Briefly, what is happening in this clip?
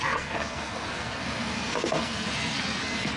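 Bean sprouts and cubes of pig blood sizzling as they are stir-fried in a metal wok.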